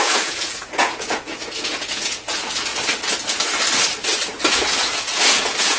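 Wrapping paper rustling and crinkling as a present is handled and unwrapped, an irregular run of crackles.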